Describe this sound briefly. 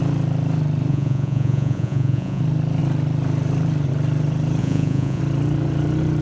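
Motorcycle engine running steadily under load on a rough dirt track.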